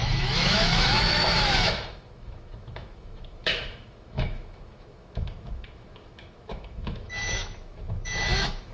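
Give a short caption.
Cordless drill-driver driving the mounting screws of a GFCI receptacle into a plastic wall box.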